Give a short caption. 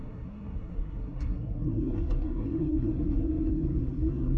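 An engine drones steadily in a low hum.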